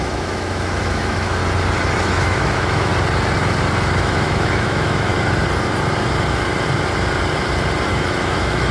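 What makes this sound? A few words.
kiddie train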